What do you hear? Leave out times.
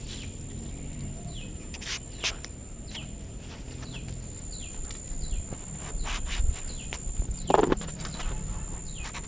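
Outdoor garden ambience.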